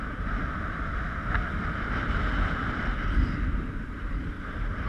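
Wind buffeting the microphone on a moving motorbike, over the steady hum of its engine.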